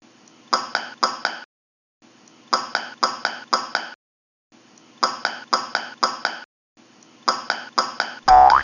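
Sharp clicky footstep sounds in quick runs of three to five, about four a second, with dead silence between the runs. Near the end comes a short sound that falls in pitch.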